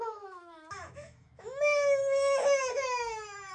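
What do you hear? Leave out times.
A baby crying: a few short cries.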